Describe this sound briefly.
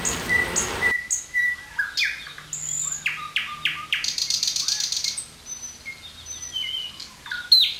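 Small wild birds chirping and singing, with short high notes and quick evenly repeated trills.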